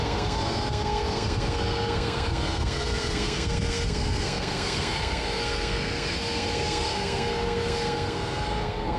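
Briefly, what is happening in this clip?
Steady city street ambience heard while walking, with a low rumble and a faint constant hum.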